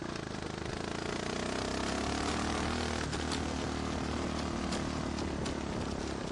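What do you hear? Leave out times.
Honda ATC250ES Big Red three-wheeler's single-cylinder four-stroke engine running under load while towing a chained bundle of logs.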